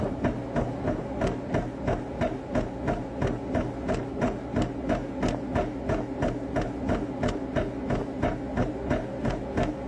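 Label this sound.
workout impacts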